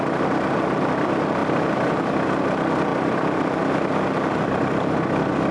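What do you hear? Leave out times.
Powered paraglider's motor and propeller running steadily at cruise.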